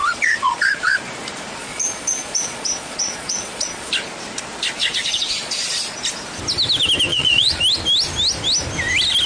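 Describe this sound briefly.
Steady rain hiss with a songbird singing short, varied phrases of whistles, chirps and quick sweeping trills over it.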